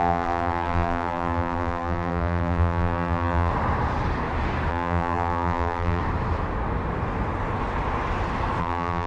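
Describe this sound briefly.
Steady outdoor road traffic noise, an even continuous rumble and hiss with slow gentle swells.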